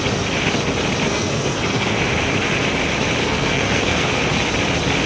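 Steady wind noise over the microphone mixed with the Suzuki Gixxer SF 155's single-cylinder engine running flat out in fifth gear near its top speed.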